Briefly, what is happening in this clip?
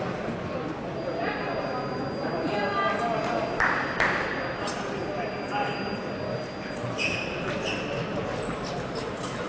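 Sounds of a foil fencing bout in a large, echoing sports hall.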